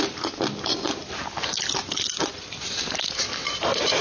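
Close-miked chewing of a mouthful of flying fish roe (tobiko) in sauce: repeated crisp, wet crunching clicks about three a second, with a cluster of brighter crackles midway. Near the end a louder crunch as the next spoonful goes into the mouth.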